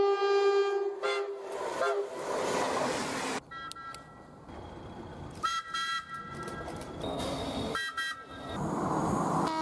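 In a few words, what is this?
train horn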